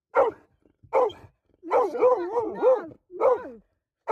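A dog barking inside a car: two sharp barks, then a drawn-out wavering yowl lasting about a second, then two more barks.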